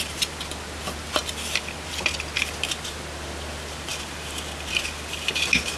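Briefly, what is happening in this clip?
Plastic housing parts of a Dyson V10 cordless vacuum being handled and pulled apart by hand: irregular sharp clicks, taps and light rattles of hard plastic.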